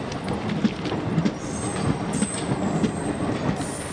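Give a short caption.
Indian Railways express passenger coaches rolling past close by: a steady rumble of steel wheels on the rails, with irregular clicks over rail joints and many brief high-pitched wheel squeals.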